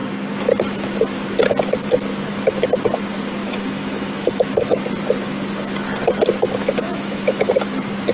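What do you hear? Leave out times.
Computer keyboard typing: irregular runs of key clicks, over a steady low hum.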